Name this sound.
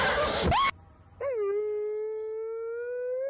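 dog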